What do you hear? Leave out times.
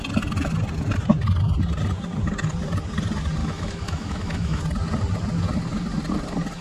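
A motor running steadily with a low hum.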